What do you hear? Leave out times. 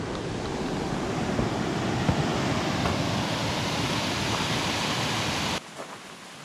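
Steady rush of white water tumbling down a small fall beside a footbridge.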